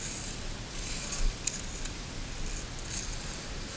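Footsteps and a metal detector's coil rustling and crunching through dry leaf litter, in crisp irregular swishes, with a sharper snap about one and a half seconds in.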